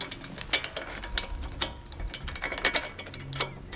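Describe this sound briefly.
Chain walker (lever chain tensioner) being worked along its chain to stretch a fence: a series of sharp, irregular ratchet clicks and chain-link clinks as the tension is taken up.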